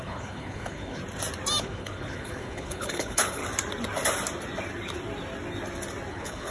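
Soft clicks and taps of steel wire against a wire birdcage as a wire hook is twisted into place by hand, over a low steady background hum. A short pitched call sounds once, about one and a half seconds in.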